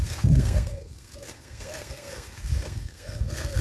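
Dried thyme bunches and a plastic bag being rustled and handled, with a few dull knocks. Fainter, a farm animal calls over and over in short rising-and-falling cries, several a second.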